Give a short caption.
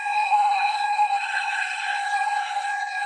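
Model BR 9F steam locomotive's sampled steam whistle, played by its Zimo sound decoder through an Ice Cube speaker.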